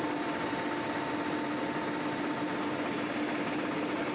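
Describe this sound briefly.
Military helicopter's turbine engines, main rotor and transmission running steadily in flight, heard from inside the cockpit: a loud, even drone with a steady high whine over it.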